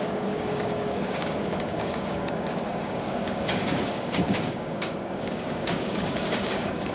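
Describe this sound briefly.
Interior noise of a large BYD battery-electric bus under way: tyre and road rumble with rattles and knocks from the body and fittings, and the electric drive's whine gliding up and down in pitch as the bus speeds up and slows.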